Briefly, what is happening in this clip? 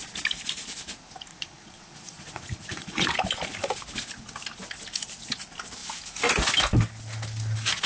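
Hand tools and parts handled on the open transmission case of an Allis-Chalmers 5015 tractor: scattered clicks, scrapes and knocks.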